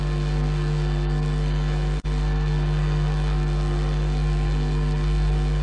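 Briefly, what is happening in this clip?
Steady electrical mains hum with many evenly spaced overtones, unchanging throughout.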